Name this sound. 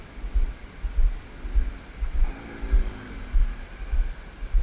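footsteps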